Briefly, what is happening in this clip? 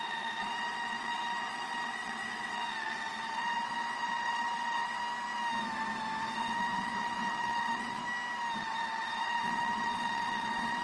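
Hobart MIG welder's wire-feed motor running steadily with a high whine as it pushes soft 0.035-inch aluminum wire through a standard MIG gun's liner.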